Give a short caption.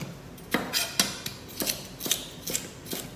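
Chef's knife slicing green bell pepper on a plastic cutting board: the blade knocks against the board in separate, irregular strokes.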